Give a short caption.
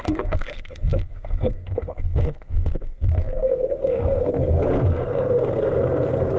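Water splashing and gurgling around a camera held at the surface by a swimming snorkeler, with sharp knocks and gushes as it dips in and out.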